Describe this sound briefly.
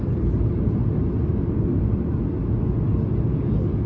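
Steady in-cabin noise of an Airbus A220-300 on final approach, heard from a window seat beside the engine: a low, even rumble of its Pratt & Whitney PW1500G turbofan and the airflow.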